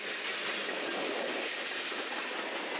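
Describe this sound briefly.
Freight train cars rolling past.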